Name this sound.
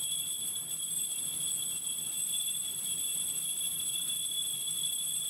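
altar bell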